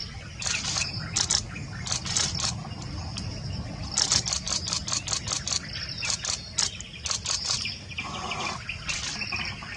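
Wild birds chirping in rapid repeated bursts over a steady high insect buzz, with a low steady rumble underneath.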